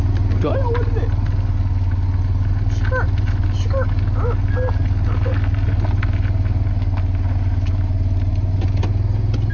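Steady low rumble of a running car heard from inside its cabin, with faint, brief snatches of a voice in the first half.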